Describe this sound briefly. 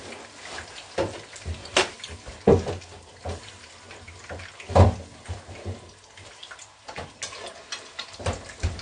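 Kitchen handling sounds: irregular knocks and clinks of utensils and bowls.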